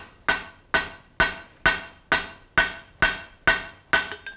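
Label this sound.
hammer on anvil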